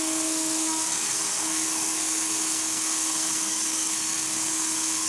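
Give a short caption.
GDZ-125-6 spindle of a CNC router running and milling a clear sheet, a steady whine under a strong steady hiss from the coolant mist spray at the cutter.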